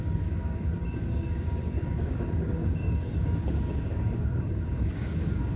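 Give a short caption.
Double-stack intermodal container well cars of a freight train rolling through a grade crossing: a steady rumble of steel wheels on rail with some clatter.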